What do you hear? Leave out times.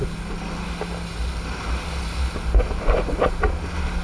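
Wind and water rushing past the camera as an inflatable banana boat is towed at speed through spray, over a steady low hum.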